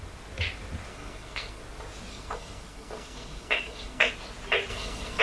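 Writing on a board: a string of short, irregular taps and clicks as the writing tool strikes the surface, fainter at first and sharper and closer together from about three and a half seconds in.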